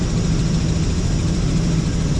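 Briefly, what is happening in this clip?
Steady helicopter cabin noise in flight: engine and rotor running evenly, with a strong low hum, heard from inside the cabin.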